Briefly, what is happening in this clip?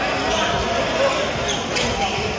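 A basketball bouncing on a hardwood gym floor during a game, with voices in the background.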